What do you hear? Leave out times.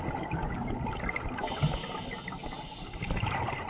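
Scuba diver breathing through a regulator underwater: a hiss on each breath in.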